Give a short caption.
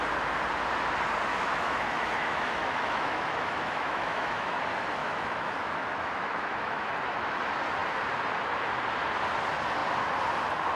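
Boeing 777-300ER's GE90 turbofans heard on final approach, a steady rushing jet noise.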